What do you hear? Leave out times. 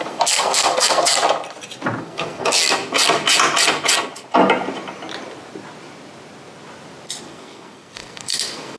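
Socket ratchet clicking in quick runs, with steel parts clinking, as a motorcycle's front wheel, brakes and mudguard are unbolted.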